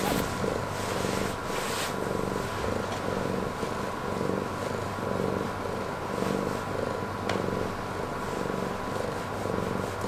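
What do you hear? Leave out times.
Black cat purring steadily and continuously while being stroked, with a few short rustles from the hand moving over its fur.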